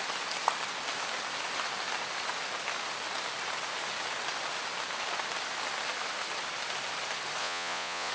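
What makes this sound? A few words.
rain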